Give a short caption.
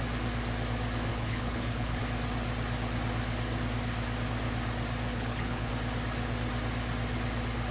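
Steady rushing hiss of a gas brazing torch flame held on a copper joint, over a constant low hum.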